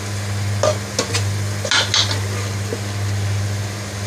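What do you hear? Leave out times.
Minced meat with bone pieces and onions sizzling in a metal pot as it is browned, stirred with a steel spoon that scrapes and clinks against the pot now and then. A steady low hum runs underneath.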